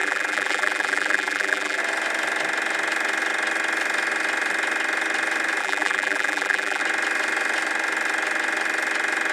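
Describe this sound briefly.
Super 8 film projector running: a steady mechanical whir from its motor and film transport, with a high hum held at one pitch.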